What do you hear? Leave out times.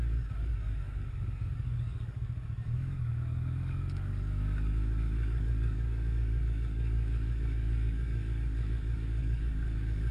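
Honda CBR1100XX Super Blackbird's inline-four engine running at low road speed, its pitch rising and falling with the throttle.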